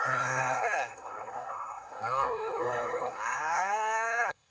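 Water buffalo mooing twice: two long, loud calls, the second a little longer, each dropping in pitch as it ends.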